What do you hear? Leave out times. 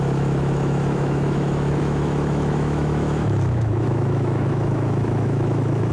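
Honda Monkey 125's single-cylinder engine running under way on the road, its note slowly climbing with speed.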